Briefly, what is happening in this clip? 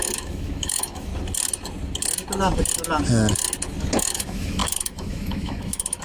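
Ratchet chain binder being cranked to tension a tie-down chain, its pawl clicking in irregular runs as the handle is worked back and forth.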